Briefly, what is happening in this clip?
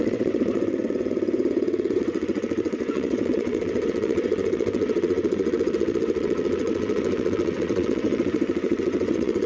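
Dirt-bike engine running steadily as the motorcycle rides along a rough dirt track, heard from on the bike itself.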